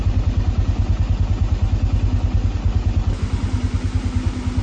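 A small engine running steadily at low speed, a rhythmic low throb of about seven beats a second.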